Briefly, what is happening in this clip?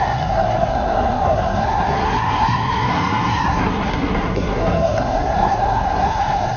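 FPV mini quad's brushless motors whining.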